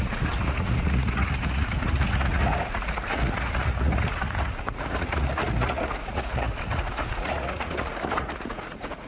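Mountain bike descending a loose, dusty dirt trail: wind rumbling on the microphone, with tyres on loose dirt and stones and the bike rattling in many small sharp knocks.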